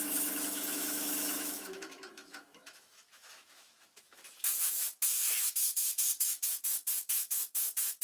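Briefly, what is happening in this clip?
Wood lathe motor humming while a turning tool scrapes the spinning oak blank.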